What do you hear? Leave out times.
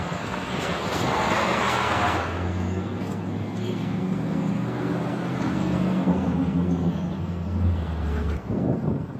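Street traffic.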